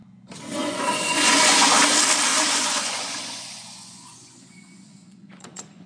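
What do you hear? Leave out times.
Commercial toilet with a manual chrome flushometer valve flushing.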